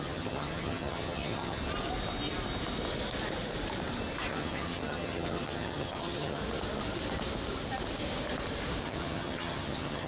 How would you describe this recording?
Atrium City Hall in The Hague. People waiting in que. Employees leaving the building. Recorded with a Zoom H2 with additional Sound Professionals SP-TFB-2 binaural microphones.